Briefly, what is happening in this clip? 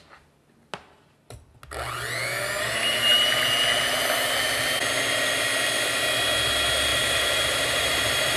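Electric hand mixer whipping heavy cream with sugar in a glass bowl.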